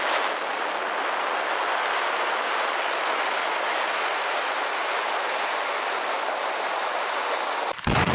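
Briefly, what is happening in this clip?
Explosive demolition of a power station building: blasting charges cracking.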